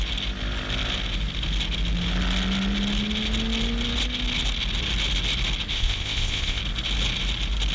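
Heavy wind buffeting on the microphone of a moving KTM 990 Adventure motorcycle, with an engine note underneath that rises slowly in pitch between about a half and four and a half seconds in as the bike accelerates.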